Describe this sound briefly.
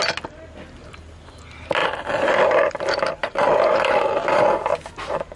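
Cast-metal meat grinder clogged with tomato.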